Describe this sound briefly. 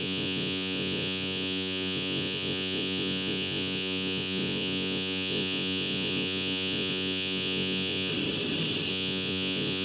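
Automatic dog brush's electric motor running with a steady whir.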